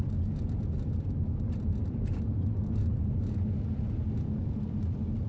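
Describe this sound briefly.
Steady road noise inside a moving car: a low engine and drivetrain hum with tyres running on a wet road.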